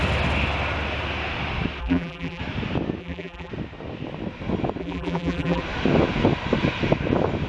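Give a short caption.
Boeing 777-300ER's twin GE90-115B turbofans at takeoff power: a steady jet roar as the airliner lifts off and climbs away.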